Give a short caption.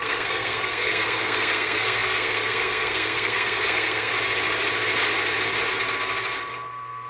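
Benchtop milling machine running with a steady motor whine and low hum.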